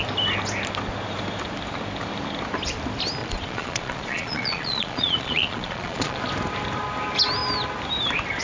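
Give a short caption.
Small songbirds chirping: short, quick chirps that drop or arch in pitch, scattered irregularly throughout.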